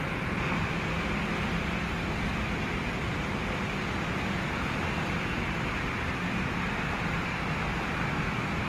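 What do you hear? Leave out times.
Steady road traffic from a busy multi-lane city avenue: a continuous hum of cars, motorbikes and buses.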